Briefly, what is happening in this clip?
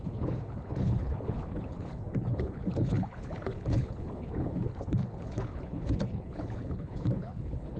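Sea water lapping and slapping against a kayak's hull.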